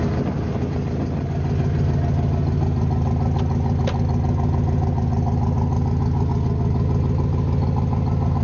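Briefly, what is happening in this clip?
A 1966 Corvette's 427 cubic inch big-block V8 idling steadily through its side-exit exhaust pipes.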